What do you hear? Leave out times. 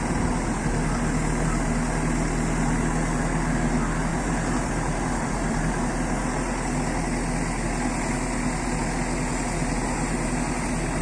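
Escorts Digmax 2 backhoe loader's diesel engine running steadily at about 1200 rpm while the backhoe arm digs.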